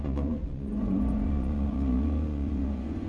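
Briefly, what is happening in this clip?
Ford Mustang GT's 4.6-litre two-valve V8 accelerating through the gears of a manual gearbox, heard from inside the car.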